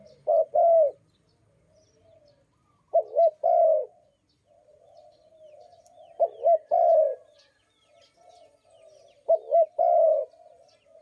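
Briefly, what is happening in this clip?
Spotted dove cooing loudly and repeatedly.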